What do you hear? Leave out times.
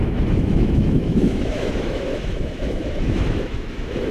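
Loud, low rumbling wind noise from the airflow of a tandem paraglider flight buffeting the camera's microphone.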